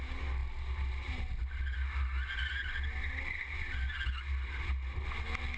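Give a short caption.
Car drifting on wet pavement: the engine revs up and down over and over while the tyres slide and hiss through standing water, over a constant low rumble.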